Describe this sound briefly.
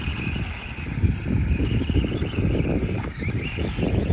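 SkyRC SR5 1/4-scale RC dirt bike's battery-powered electric motor whining as it rides over dirt, the pitch rising and falling with the throttle, over a low, uneven rumbling noise.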